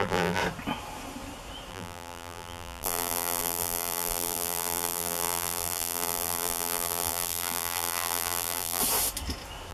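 Airbrush spraying paint through netting held over a fishing lure: one steady hiss lasting about six seconds, starting and stopping sharply. A few short handling clicks and knocks come right at the start.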